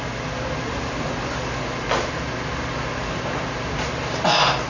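Steady low hum, then near the end a few short strokes of chalk on a chalkboard.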